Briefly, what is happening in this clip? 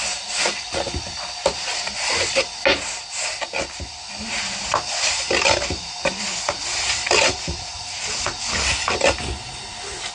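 A long, thin wooden rolling pin rolling flatbread dough out on a floured round wooden board: dry rubbing and swishing, broken by irregular sharp wooden knocks and clicks as the pin taps against the board.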